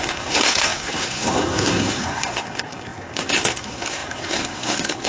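Plastic and foam packaging being unwrapped by hand from a motorcycle body panel: crinkling and crackling in short, scattered rustles.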